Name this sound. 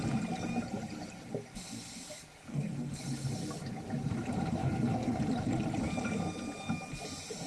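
scuba regulator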